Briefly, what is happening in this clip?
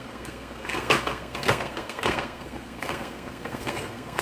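Large plastic bag being handled and pulled open, crinkling and rustling in irregular bursts.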